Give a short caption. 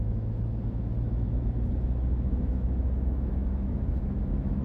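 A car driving along a road, recorded from inside the cabin: a steady rumble of engine and tyre noise with no let-up.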